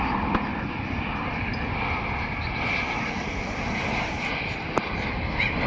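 Steady low rumble and hiss of outdoor background noise, with a sharp click about half a second in and another about four and a half seconds in.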